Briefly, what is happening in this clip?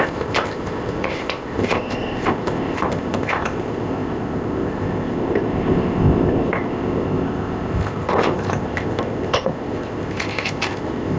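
A chef's knife chopping bell peppers and okra on a wooden cutting board: irregular sharp knocks of the blade striking the board, sometimes in quick runs, with pauses between.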